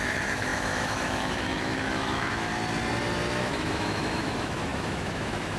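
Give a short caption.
KTM 890 Duke R's parallel-twin engine under way, its engine speed rising and falling several times as the rider accelerates and eases off, over steady wind rush.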